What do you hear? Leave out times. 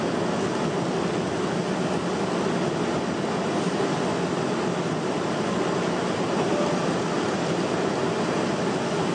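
Steady cabin noise inside a Boeing 787-10 descending on approach: an even rush of engine and airflow, heard from a window seat over the wing.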